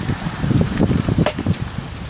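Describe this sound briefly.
Double bit axe striking the hard honey locust wood.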